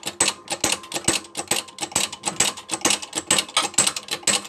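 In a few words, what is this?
hydraulic press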